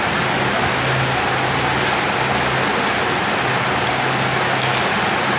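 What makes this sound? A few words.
paper folding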